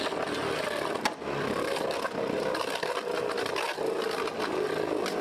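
Two Beyblade Burst tops, Rage Longinus and Vanish Fafnir, spinning and colliding in a clear plastic stadium. They make a steady scraping whir with a hum that slowly drops in pitch as they lose spin. Clicks of the tops striking each other break in, with one sharp clash about a second in.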